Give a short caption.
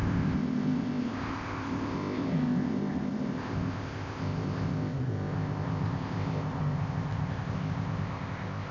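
Vehicle engines and traffic.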